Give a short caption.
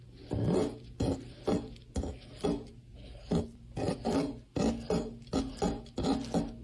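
Kitchen knife slicing an avocado on a cutting board.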